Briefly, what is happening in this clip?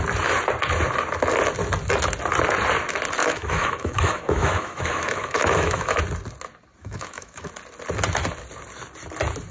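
Dry lavender and baby/tar soap chunks crushed and crumbled between the hands: a dense, crunchy crackle.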